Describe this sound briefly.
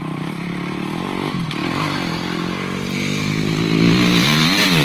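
Dirt bike engine revving up and down as it rides the trail, the revs rising and falling again and again.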